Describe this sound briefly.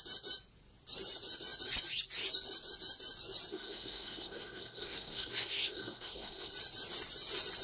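Dense, high-pitched bird chirping and trilling, steady and continuous, with sharp repeated chirps over it. It breaks off abruptly into silence several times.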